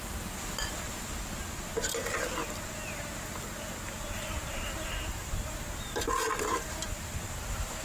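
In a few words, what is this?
spoon and pot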